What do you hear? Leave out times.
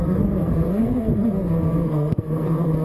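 Small remote-controlled aircraft's motor and propeller running at a steady pitch.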